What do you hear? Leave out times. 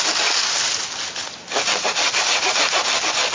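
A hand saw cutting through wood.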